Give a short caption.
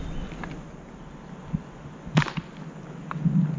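Airsoft replica gunfire.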